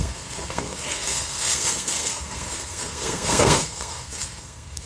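A large plastic bag rustling and crinkling as it is swung and pulled down over a child's body, with one louder, sharper noise about three and a half seconds in.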